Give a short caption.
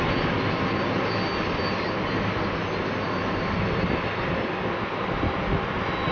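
Long freight train rolling past, a steady loud rumble of its wheels on the rails.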